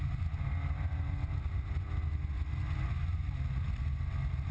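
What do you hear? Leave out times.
The 2005 Porsche 997 Carrera 2's flat-six engine under hard acceleration, heard from inside the cabin over a heavy low drone of road and wind noise.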